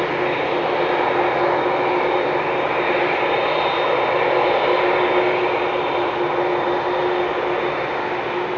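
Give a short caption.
Boeing 787-8 airliner's GE GEnx-1B jet engines running at taxi power as it taxis past.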